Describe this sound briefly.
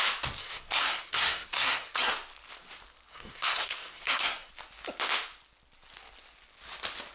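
Bubble wrap crinkling and popping under a small child's hands and feet, in quick runs of sharp pops broken by two short quieter spells.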